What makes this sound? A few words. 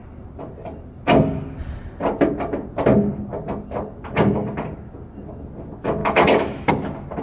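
van door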